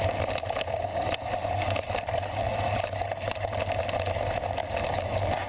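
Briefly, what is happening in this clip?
Mountain bike riding down a dirt trail, recorded from a handlebar-mounted action camera: a steady rush of wind on the microphone and tyre rumble, with frequent short knocks and rattles from the bike over bumps.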